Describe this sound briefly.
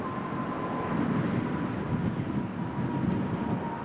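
Airbus A350-900 landing, with the continuous roar of its Rolls-Royce Trent XWB turbofans and an engine whine that falls slowly in pitch as it passes.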